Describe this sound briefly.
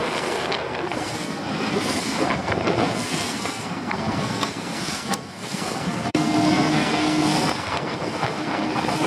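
Wind buffeting the microphone over water rushing and splashing against a small open fishing boat's hull as it runs through a choppy sea.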